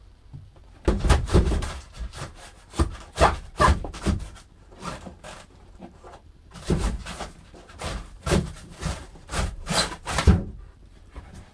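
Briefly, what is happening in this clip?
Tearing out a fiberglass boat icebox shell by hand.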